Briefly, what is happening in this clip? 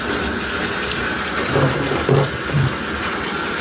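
Electric drain-cleaning machine running, its cable spinning in a drain line clogged with lint and grease.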